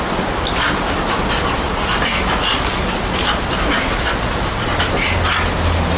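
A dog breathing hard in short, irregular huffs while playing tug with a toy.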